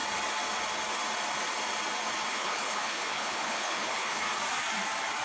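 Hand-held hair dryer fitted with a diffuser, running steadily: a constant rush of blown air with a faint steady hum.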